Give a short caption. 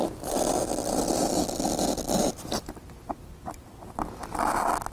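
BedRug carpet-faced foam liner panel being cut with a utility knife and shifted against the truck bed wall.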